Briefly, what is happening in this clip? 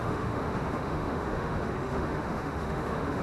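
Steady rush of wind over the camera microphone while riding a Honda scooter, with the scooter's engine and surrounding road traffic mixed in underneath.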